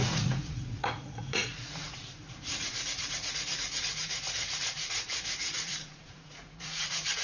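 Sandpaper rubbed back and forth by hand on a wood intarsia piece, in even scratchy strokes about four or five a second, pausing briefly near the end and starting again. Two light knocks come about a second in, before the sanding starts.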